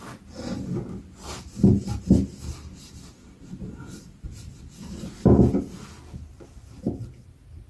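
A cloth rubbing over a metal bayonet and scabbard on a wooden workbench. There are a few sharp knocks as the metal bumps the bench top: two close together about two seconds in, two more about five and a half seconds in, and one about seven seconds in.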